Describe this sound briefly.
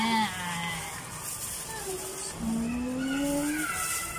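A person's voice making wordless drawn-out vocal sounds.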